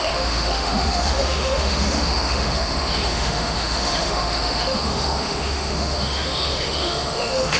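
Steady high-pitched insect drone in two unbroken tones, with faint scattered bird chirps and a single sharp click near the end.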